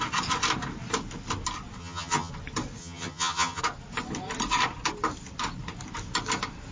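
A 10 mm spanner being worked back and forth on a bolt in a car door, making sharp metallic clicks that come in short irregular clusters.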